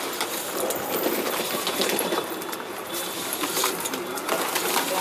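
A flock of pigeons pecking at feed on a concrete floor: rapid, irregular clicking and tapping of many beaks.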